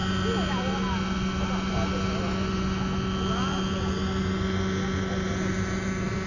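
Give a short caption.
Radio-controlled model helicopter's glow engine and main rotor running steadily: a constant, high-pitched drone made of several steady tones. Some of the upper tones rise and fall in pitch as the helicopter moves about.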